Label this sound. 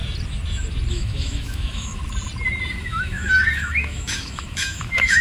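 bird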